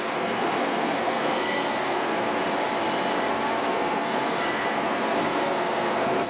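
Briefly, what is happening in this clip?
Large CNC laser sail-cutting machine at work: a steady rushing noise, with a whining tone from its drive motors that comes and goes as the gantry and cutting head move, and several short high clicks.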